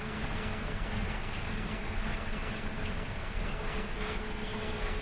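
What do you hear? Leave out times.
A moving bus.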